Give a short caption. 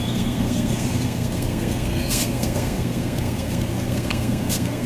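Ballpoint pen writing on paper: faint, intermittent scratching of the pen strokes over a steady low hum.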